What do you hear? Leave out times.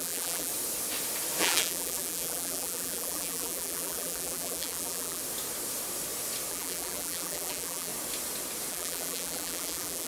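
Compressed-air blow gun pushed into an oil fitting of a Bridgeport milling machine, blowing air through a way-oil passage that had been clogged with old grease.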